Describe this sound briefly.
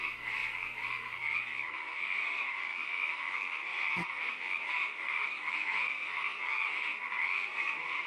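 A dense, steady chorus of many small animals calling at once, a continuous high shimmering chirr that does not let up.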